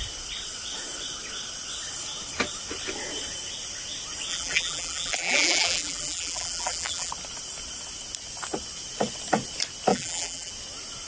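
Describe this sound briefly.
Scattered sharp clicks and taps from a baitcasting reel being handled, its spool, handle and thumb bar worked by hand, over a faint steady high-pitched insect hiss.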